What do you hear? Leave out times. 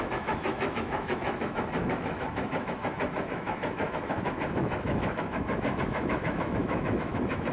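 Steam locomotive hauling a passenger train, with a steady, rapid rhythmic chuffing.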